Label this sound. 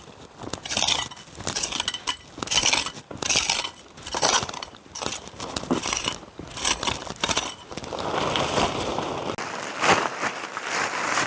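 digging tool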